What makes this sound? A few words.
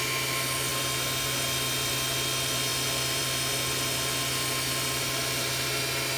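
milling machine spindle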